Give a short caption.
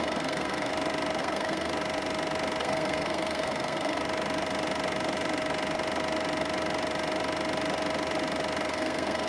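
Cine film projector running: a steady mechanical whirr with a constant high hum over a hiss, from the motor and film mechanism.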